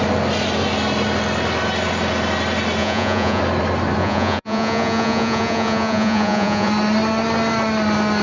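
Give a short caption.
Antique engine-driven machinery running with a steady mechanical drone. The first part is an excelsior machine shaving a log bolt into wood wool.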